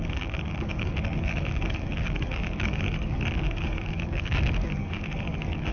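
A moving vehicle's steady running noise with wind buffeting the microphone. It cuts in suddenly a moment in.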